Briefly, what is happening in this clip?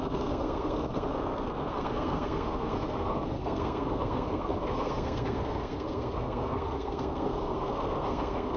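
Steady rush of wind on a helmet or bike-mounted camera's microphone, mixed with the rumble of a fat bike's tyres rolling along the trail, with a few faint clicks.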